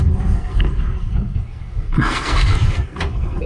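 Wind rumbling on the microphone out on open water, with a sharp tap and a brief hiss about halfway through and a lighter tap a second later.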